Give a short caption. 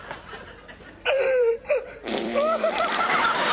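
A person laughing: breathy snickering.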